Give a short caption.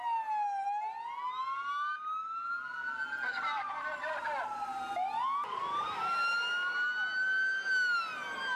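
Several police sirens wailing together, their slow rising and falling sweeps overlapping out of step.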